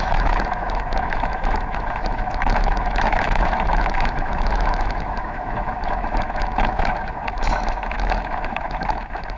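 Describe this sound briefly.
Bicycle riding on a rough dirt road: wind rushing over the camera microphone with scattered knocks and rattles from the bumps.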